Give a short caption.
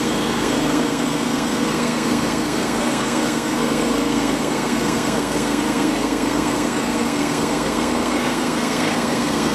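Gasoline engine of a portable band sawmill running steadily while the band blade cuts through a post oak log.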